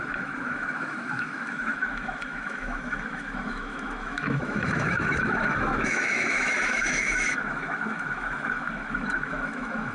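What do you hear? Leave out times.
A scuba diver breathing through a regulator underwater.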